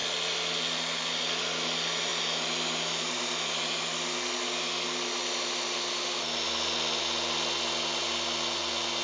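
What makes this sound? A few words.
polisher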